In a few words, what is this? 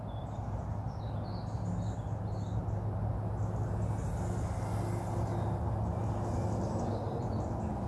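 RC helicopter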